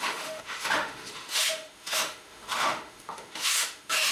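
Rhythmic scraping or rubbing strokes, about seven in a row, roughly one every two-thirds of a second.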